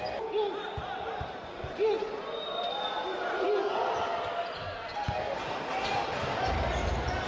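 A basketball bounced a few times on a hardwood court, over the steady noise of an arena crowd.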